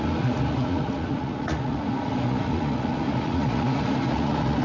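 Steady low hum of a kitchen fan or cooktop running while a spatula stirs a milky sauce in a frying pan, with one sharp knock of the spatula against the pan about one and a half seconds in.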